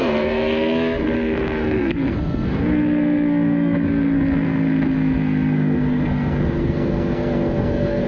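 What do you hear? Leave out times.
Four-cylinder naked sport-bike engine heard onboard, held at high revs for long stretches.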